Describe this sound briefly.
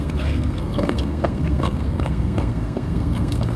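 Close-miked eating sounds: chewing and biting grilled chicken by hand, with many short wet clicks and smacks scattered throughout, over a steady low background rumble.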